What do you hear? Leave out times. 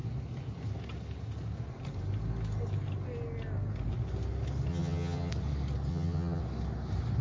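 Mercedes-Benz car driving along a street, its engine and tyre noise heard from inside the cabin as a steady low hum, with scattered small clicks and rattles.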